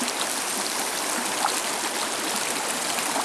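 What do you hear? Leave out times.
Small mountain river rushing steadily over rocks.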